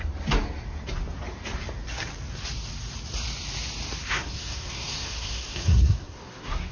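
Dry hay rustling and crackling as it is pulled by hand from stacked bales, with one dull low thump late on.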